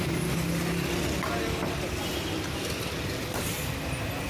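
Naan dough being patted and handled by hand, with a few sharp slaps, over a steady low rumble.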